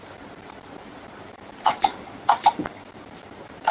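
Computer mouse clicking: three quick pairs of sharp clicks, about two seconds in, about two and a half seconds in, and near the end.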